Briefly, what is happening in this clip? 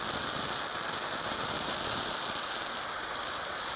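Tiny blowtorch hissing steadily as its flame plays on a wedge of blue cheese.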